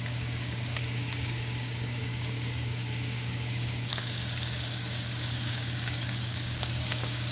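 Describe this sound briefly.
Steelhead fillets sizzling as they fry in hot oil in a pan, a steady hiss over a constant low hum.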